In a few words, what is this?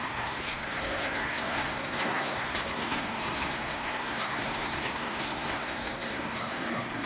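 washing machine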